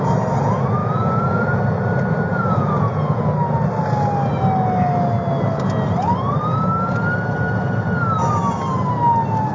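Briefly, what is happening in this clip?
Police car siren on wail, each cycle rising quickly, holding briefly.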